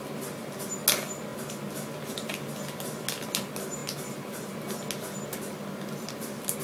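Light scattered clicks and ticks of fly-tying tools and small materials being handled at the vise, with one sharper click about half a second in, over a steady low hum.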